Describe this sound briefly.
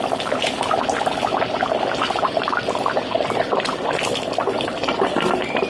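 Pork stew bubbling and crackling at a simmer in an open pot, stirred with a wooden spoon, with light knocks of the spoon against the pot.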